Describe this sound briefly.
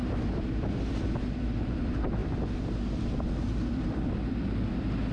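Charter fishing boat's engine running steadily under way, a constant low drone, with wind buffeting the microphone and the rush of the boat's wake.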